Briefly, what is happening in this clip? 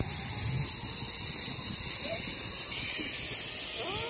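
Loud, steady rushing hiss of riding a zip line at speed.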